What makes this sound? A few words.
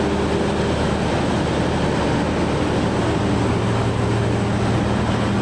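diesel generator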